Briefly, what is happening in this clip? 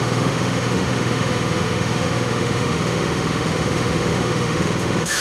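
Table saw's circular blade running free.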